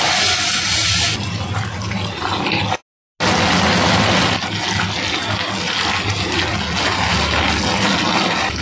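Water boiling in a cooking pan as vermicelli is added and stirred in with a ladle. The sound drops out completely for a moment about three seconds in.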